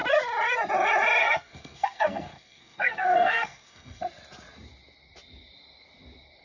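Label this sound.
dog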